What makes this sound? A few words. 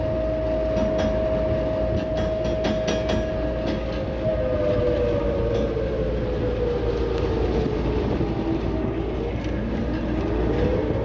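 vehicle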